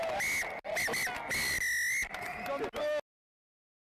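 Rugby referee's whistle: three short blasts, then one long blast, the final whistle ending the match. Players' shouts are heard around it. The sound cuts off suddenly about three seconds in.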